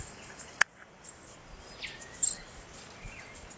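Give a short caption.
Wild birds chirping and calling in bushland.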